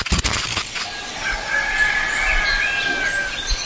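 A few light clicks, then a long, drawn-out bird call held for about two and a half seconds, with fainter short chirps above it.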